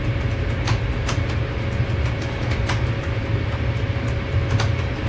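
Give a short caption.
Laptop keyboard being typed on: soft, irregular key clicks over a faint steady hum.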